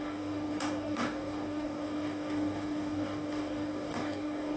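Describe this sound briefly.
Precision screwdriver clicking against tiny screws and the metal frame of an opened tablet as its battery screws are driven in.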